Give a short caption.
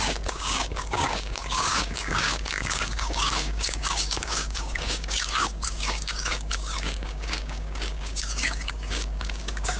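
Carbonated ice, a brittle disc dipped in matcha powder, being bitten and chewed close to a clip-on microphone. It gives a dense run of irregular crunches and crackles throughout.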